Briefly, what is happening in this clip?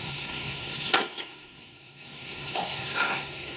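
Chicken pieces sizzling steadily in hot oil in a steel pot, with freshly added powdered spices.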